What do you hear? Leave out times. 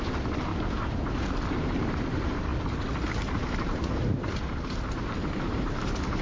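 Wind buffeting the microphone in a steady low rumble, over mountain bike tyres rolling across leaf-covered dirt singletrack, with a few short knocks and clatters from the bike over bumps.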